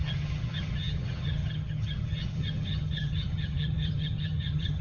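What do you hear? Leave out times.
Forest ambience.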